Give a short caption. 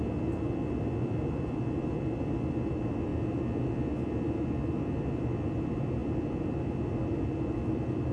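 Boeing 737 MAX jet engines and airflow heard from inside the passenger cabin: a loud, steady low rumble with a thin, steady high whine above it.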